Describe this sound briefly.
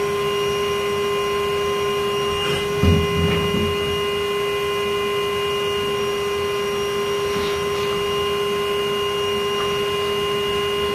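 Bee vacuum motor running steadily with an even, high whine over a rushing hiss.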